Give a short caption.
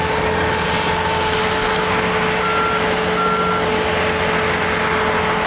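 A John Deere compact track loader working a rock-picker attachment.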